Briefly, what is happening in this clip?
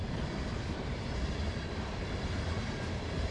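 Freight train cars rolling past close by: a loud, steady rumble and clatter of steel wheels on the rails.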